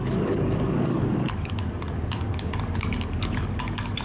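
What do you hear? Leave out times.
Wooden chopsticks beating eggs in a glass measuring jug: quick, irregular clicking of the chopsticks against the glass.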